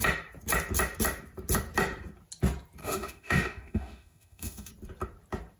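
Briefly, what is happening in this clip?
Chef's knife chopping cucumber on a wooden chopping board.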